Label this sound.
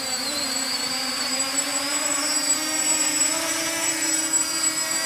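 drone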